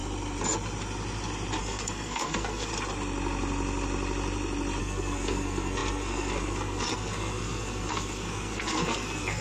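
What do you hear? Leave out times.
JCB 3DX backhoe loader's diesel engine running steadily under hydraulic load as the rear backhoe arm digs soil.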